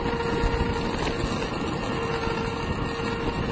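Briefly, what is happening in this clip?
Home-built electric longboard rolling fast over asphalt: a steady roar from the wheels on the road, with a steady whine from the electric drive running through it and wind buffeting the microphone.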